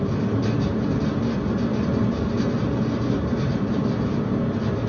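Steady low rumbling noise with no distinct events.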